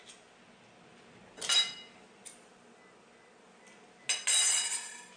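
Seafood tools clinking against a bowl twice: a short clink nearly two seconds in, then a longer rattling clink with a brief ring about four and a half seconds in.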